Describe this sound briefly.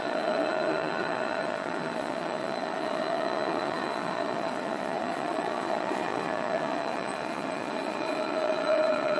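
Light-rail tram rolling past close by on a curve, its wheels squealing against the rails over the steady running noise.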